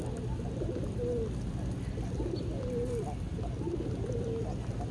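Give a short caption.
Pigeons cooing.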